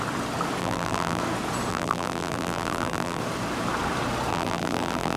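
Steady hiss and patter of splashing or running water, swelling up over the first half-second, with scattered small clicks and knocks.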